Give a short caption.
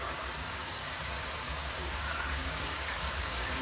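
Pieces of meat frying and bubbling in oil and juices in a wok, a steady sizzle, over a low hum.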